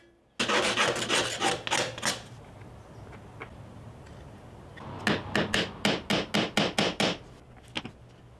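Wooden dowel ends being sanded by hand with a scrap of sandpaper: quick back-and-forth rubbing strokes, about five a second, in short bursts with pauses between.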